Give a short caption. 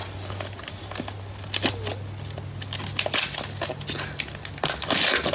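Foil trading-card pack being torn open and crinkled by hand.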